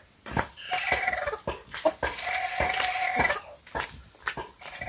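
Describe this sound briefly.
Newborn piglets squealing.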